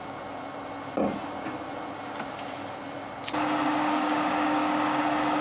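Desktop PC fitted with an ARCTIC Liquid Freezer 120 liquid cooler running quietly, a faint steady hum, with one sharp knock about a second in. About three and a half seconds in it switches to the same PC on its old air-cooling fans: a louder steady whir with a low hum, which cuts off suddenly.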